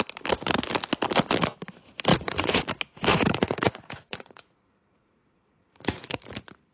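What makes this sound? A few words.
plastic bag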